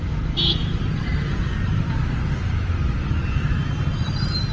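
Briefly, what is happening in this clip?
Motorcycle and car engines running and pulling away in a crowd across the level crossing as the barrier lifts, with a steady low rumble throughout.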